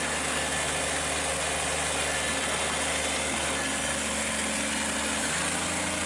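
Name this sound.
tractor engine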